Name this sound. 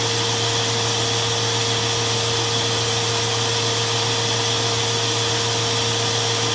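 vacuum cleaner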